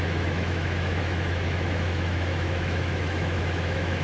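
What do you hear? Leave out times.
Steady low engine drone of the Alishan Forest Railway train, heard from the cab, holding an even level and pitch throughout.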